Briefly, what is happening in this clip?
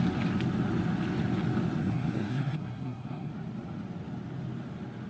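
A steady low mechanical rumble, like a motor or engine running.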